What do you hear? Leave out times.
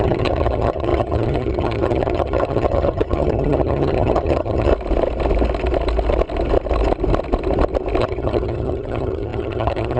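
Ride noise of a mountain bike on a dirt trail, picked up by a camera riding along: a steady loud rumble of wind on the microphone and tyres rolling over dirt, with a constant fine rattle.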